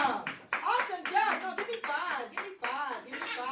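Several children's high voices in short, arching calls one after another, with sharp hand claps scattered among them.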